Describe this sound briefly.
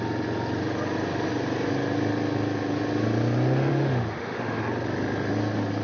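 Vehicle engine running steadily at low speed while following cattle.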